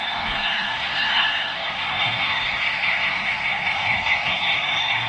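HO scale model diesel locomotive's DCC sound decoder playing a diesel engine running, through the model's small onboard speaker, as the train moves along the track. The sound holds steady, with a rhythmic pulsing that sets in about one and a half seconds in.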